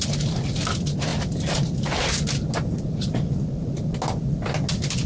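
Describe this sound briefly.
A plastic gift card scraping and rubbing back and forth over a glue-coated jigsaw puzzle, spreading Mod Podge into the gaps between the pieces in quick, repeated strokes.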